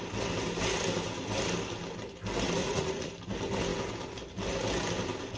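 Sewing machine running steadily as it stitches lace trim onto a velvet neckline, stopping for a moment a few times around the middle.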